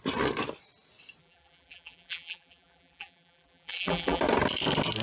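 A Beyblade Burst top is picked up from a clear plastic stadium with a short clatter, and a few small clicks follow as it is readied on the launcher. About four seconds in comes a sudden loud launch from a Hasbro launcher, and the top spins and grinds against the plastic stadium floor.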